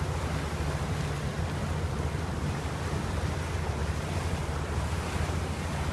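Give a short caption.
Wind buffeting the microphone on a boat, over water washing against the hull and a steady low rumble.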